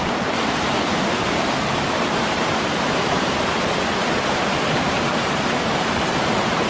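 Shallow river rapids rushing steadily over rocks and boulders, an even, unbroken wash of water noise.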